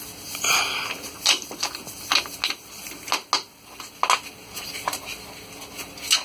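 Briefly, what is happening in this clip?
Hand screwdriver backing a screw out of the steel back panel of a desktop computer case at the power supply: irregular sharp metal clicks and short scrapes as the bit and screw turn.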